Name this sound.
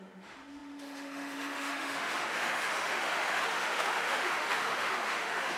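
audience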